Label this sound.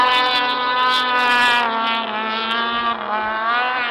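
snowmobile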